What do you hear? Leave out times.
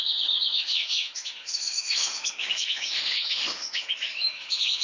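Several caged goldfinches and canaries singing at once, an unbroken tangle of rapid trills and repeated chirping phrases.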